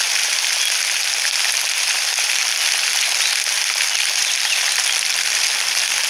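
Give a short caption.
Steady rain falling on a bed of wet fallen leaves: an even hiss dotted with a dense patter of small drop ticks.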